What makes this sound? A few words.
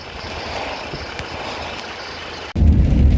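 wind, van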